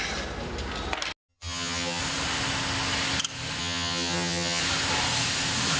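Steady running-machine noise with a constant low hum. It cuts out completely for a moment about one and a half seconds in, then resumes.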